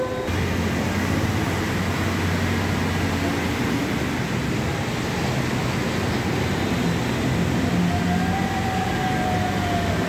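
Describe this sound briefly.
Heavy rain with road traffic on a flooded street: a dense, steady hiss over a low engine rumble.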